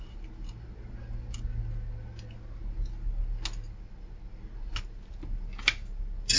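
Scattered light clicks and taps of hand tools on a circuit board and metal chassis during desoldering, with a louder clatter near the end, over a low steady hum.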